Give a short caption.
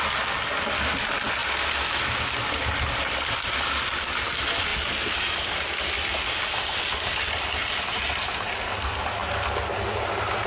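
HO-scale model train (Roco E626 electric locomotive with coaches) running on the track: a steady crackling rattle of wheels on rail with scattered small clicks over a low motor hum.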